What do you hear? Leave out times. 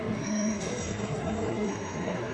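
Transit buses running in an enclosed bus terminal.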